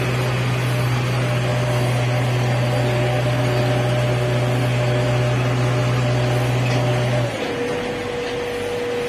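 Diesel engine of a JCB 3DX backhoe loader running steadily under way, heard inside the cab along with road noise. About seven and a half seconds in, the engine note steps down and gets a little quieter.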